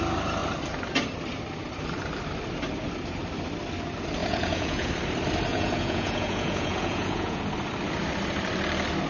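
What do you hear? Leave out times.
Diesel engines of a Swaraj 744 FE tractor and an Escorts backhoe loader running steadily.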